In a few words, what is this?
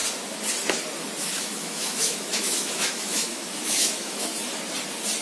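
room tone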